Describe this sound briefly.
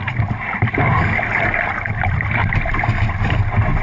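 Water rushing and splashing along the hull of a 29er skiff under sail, with wind noise and scattered sharp knocks on the boat.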